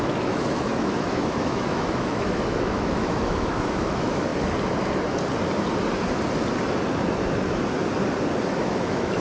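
Mountain river rapids rushing, a steady, loud wash of whitewater close by.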